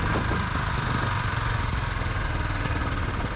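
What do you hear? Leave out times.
Motorcycle engine running steadily as the bike rides along a street, with a constant low rumble.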